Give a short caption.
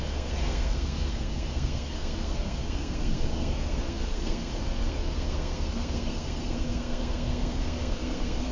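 Mercedes-Benz OH 1626 bus under way, heard from inside the cabin.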